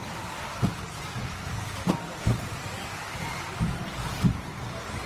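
Radio-controlled 4x4 off-road cars running on an indoor carpet track: a steady whirring hiss from the cars, broken by about five sharp knocks as the cars hit the track and jumps.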